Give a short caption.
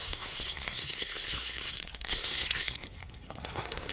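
Spinning fishing reel being cranked to retrieve line.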